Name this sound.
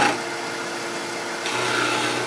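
wood lathe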